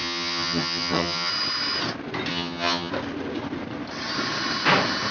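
Electric drill-driver running to unscrew the centre bolt of a top-loading washing machine's pulsator. It runs as a steady whine twice, about two seconds each time, with a short pause and a few clicks between.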